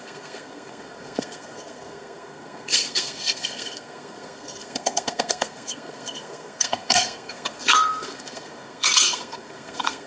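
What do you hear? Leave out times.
Water trickling and dripping through a wet paper filter in a copper Hario V60 pour-over dripper. Later comes a string of sharp taps and clinks.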